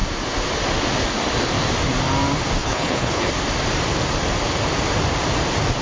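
Ocean surf breaking and washing, with wind rumbling on the microphone throughout.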